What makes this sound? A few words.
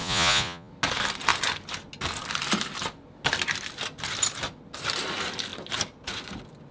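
aluminium foil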